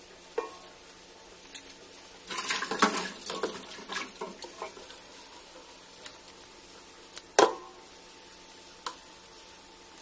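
Kitchen scissors snipping through a red tilapia while it is cleaned, each cut a single sharp click; the loudest snip comes near the end. About two and a half seconds in, a couple of seconds of water splashing in a stainless steel bowl.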